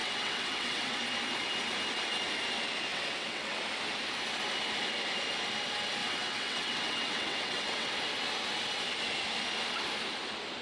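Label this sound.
electric motor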